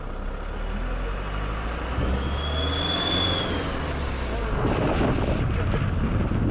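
Car engine and road noise while driving on a winding road, with a brief high squeal about two and a half seconds in. From about four and a half seconds in, wind rushes over the microphone and gets louder.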